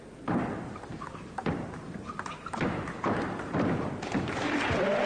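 Table tennis ball being struck by bats and bouncing on the table during a rally: a series of sharp knocks at uneven intervals. Near the end the rally stops and a crowd starts applauding, growing louder.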